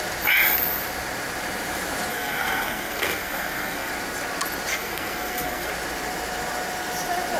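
Steady outdoor hum of distant city traffic heard from high above, with a faint steady tone, a few light clicks and a brief louder sound about half a second in.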